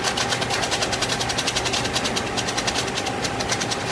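Plastic spice jar of dried parsley flakes shaken over a plate: a rapid, even rattle of about eight to ten shakes a second.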